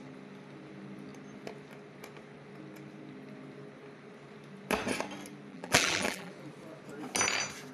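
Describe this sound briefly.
Metal strut pieces clinking and clattering as they are handled, set down and lined up on a wooden workbench, in a handful of separate knocks with quiet gaps between, over a faint steady hum.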